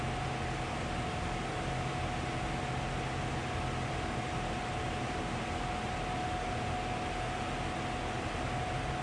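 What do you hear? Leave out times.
A machine running steadily: a constant drone with a whine held on one pitch.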